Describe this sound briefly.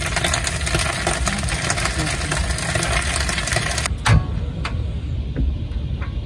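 Food sizzling as it fries in a foil-lined pan, in two stretches.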